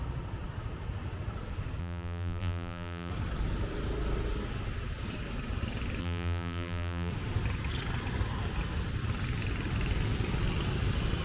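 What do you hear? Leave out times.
Motorcycle riding through city traffic.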